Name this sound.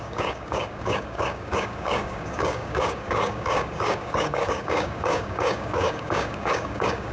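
coconut grater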